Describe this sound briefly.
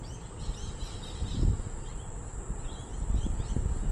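Outdoor suburban ambience: birds calling on and off, over a steady high insect drone and a low rumble that swells now and then.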